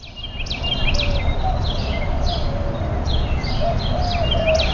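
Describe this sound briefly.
Birds singing: a quick series of high chirps and down-sweeping notes over a low rumble.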